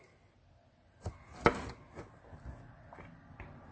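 A few sharp knocks and taps over quiet room tone, the loudest about one and a half seconds in, with softer ones after.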